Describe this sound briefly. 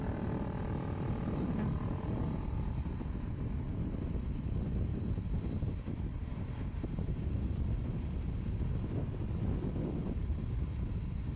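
Motorcycle engine running at road speed with heavy wind rush on the microphone, heard from the rider's own bike.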